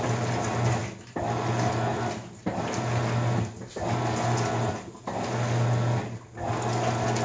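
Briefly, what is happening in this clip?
Maytag top-load washer agitating a load of dish towels in its deep-water wash cycle.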